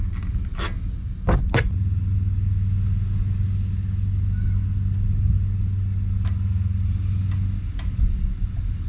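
A few sharp metallic clicks of a hand tool and bolts on a front locking hub's cover, with a few lighter ticks later. Under them, from about one and a half seconds in, there is a steady low mechanical hum of constant pitch.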